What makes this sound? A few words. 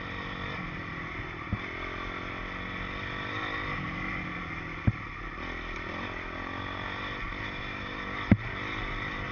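dirt bike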